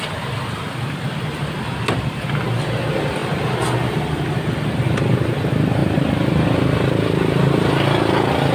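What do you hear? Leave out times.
Mitsubishi Mirage's three-cylinder engine idling steadily.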